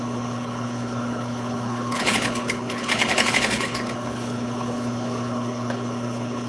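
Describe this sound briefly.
Sewing machine stitching fabric in short runs.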